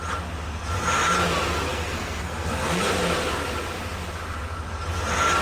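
Exhaust of a Ram 1500's 3.0L EcoDiesel V6 turbodiesel at a steady idle, blipped three times, about every two seconds. Each rev rises in pitch and falls back to idle.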